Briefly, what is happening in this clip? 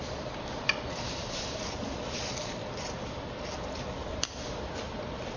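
Close chewing of crispy-fried guobaorou (sweet-and-sour fried pork), crisp outside and soft inside, with a few short sharp clicks, over a steady low hum.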